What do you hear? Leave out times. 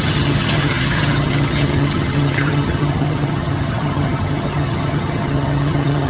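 Sauce poured into a frying pan of half-cooked onions and simmering, over a steady low hum.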